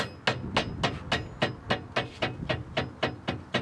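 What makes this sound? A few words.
mallet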